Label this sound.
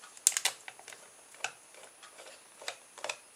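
plastic parts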